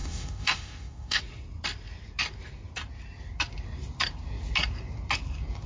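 Sharp ticking clicks repeating evenly, a little under two a second, over a low steady rumble.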